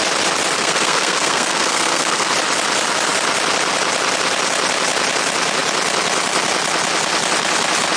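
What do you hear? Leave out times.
Fiber laser engraving the steel head of a sledgehammer: a steady, rapid crackling buzz as the pulsed beam ablates the metal.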